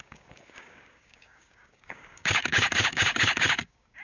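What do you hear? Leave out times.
Airsoft rifle firing two full-auto bursts close to the microphone, a rapid mechanical rattle of shots.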